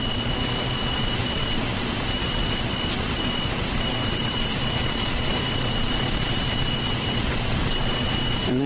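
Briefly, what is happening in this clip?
Recording background noise: a steady low electrical hum and a thin, steady high whine over hiss, with uneven low rumble.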